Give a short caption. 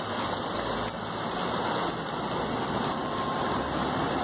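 Rushing floodwater and heavy rain on a street, a loud steady wash of water.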